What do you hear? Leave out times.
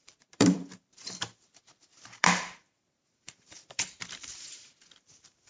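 A plastic Blu-ray case handled on a table and snapped open: a run of clicks and knocks.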